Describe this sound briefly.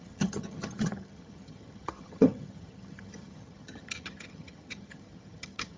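Scattered small clicks and taps as a thin hand tool and fingers touch the plastic case and circuit board of an opened Casio VL-1, irregular and spaced out.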